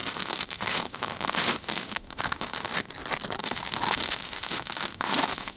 Soundscapes > Nature
Steps on ice. ice cracking. ice breaking.
breaking, ice